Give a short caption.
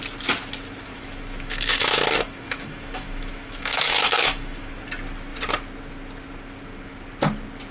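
A trading card pack's foil wrapper being torn open and crumpled, in a run of rustling, tearing bursts as the cards are handled.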